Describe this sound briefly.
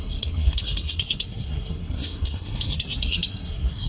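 European goldfinch singing.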